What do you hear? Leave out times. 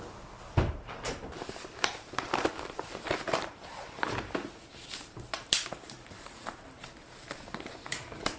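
Plastic kimchi-making mat crinkling and rustling as it is folded up and tied, with many small crackles and a few louder handling knocks.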